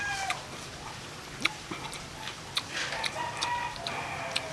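Chickens calling, with a rooster crowing, one held call about three seconds in, over scattered small clicks and smacks of eating with the hands.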